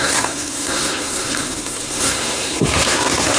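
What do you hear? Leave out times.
Dry compressed alfalfa hay rustling and crackling as it is handled by hand in a bucket.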